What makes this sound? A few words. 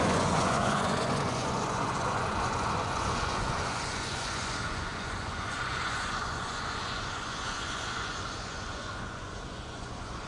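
vehicle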